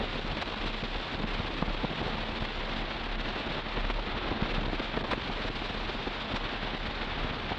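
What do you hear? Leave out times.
A Toyota 4Runner's engine and Flowmaster Super 40 exhaust running steadily while driving, with road noise: an even, continuous rumble that stays at one level.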